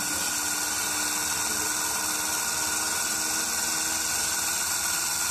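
Small DC shunt-wound motor spinning a disc: a steady electric hum and whine with a faint tone that creeps upward as the closed-loop controller speeds the motor up toward its set point.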